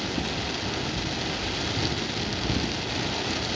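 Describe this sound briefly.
Heavy rain beating on a car's roof and windscreen, heard from inside the cabin, over the car's engine running as it drives slowly.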